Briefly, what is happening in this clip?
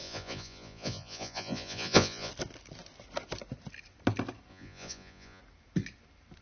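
Trading-card blaster box and its pack wrappers being torn open and handled: irregular tearing, crinkling and clicking.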